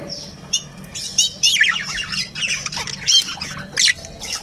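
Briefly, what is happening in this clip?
Caged zebra finches calling and chattering: many short, repeated high calls through the whole stretch, with occasional wing flutters.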